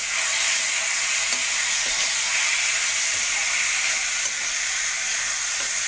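Potatoes, onion and freshly added ground spices sizzling steadily in hot oil in a kadai while being stirred with a spatula, which scrapes the pan a few times. This is the stage of frying the spice masala in oil (kashano).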